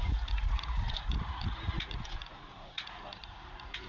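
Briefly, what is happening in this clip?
A large flock of sandhill cranes calling, many overlapping calls throughout.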